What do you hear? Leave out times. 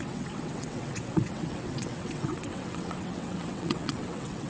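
Mother cat licking her newborn kittens.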